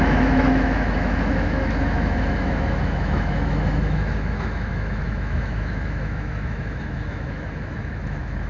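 Passenger train rumbling as it pulls out of the station, with a steady hum at first, then fading gradually as it moves away.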